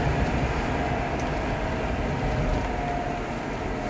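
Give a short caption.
Cabin sound of a 1979 Ford Granada 3.0 automatic on the move: its 3.0-litre Essex V6 running with steady tyre and road rumble and a faint whine over it, the level easing slowly.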